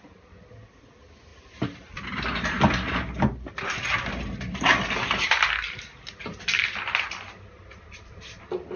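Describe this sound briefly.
Mastiff puppy playing with a hard chew bone on a tile floor.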